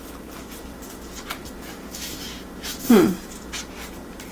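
Stiff cardboard cover and pages of a board book being opened and turned, with a few faint taps and rustles. About three seconds in comes one short vocal sound that falls in pitch, the loudest thing here.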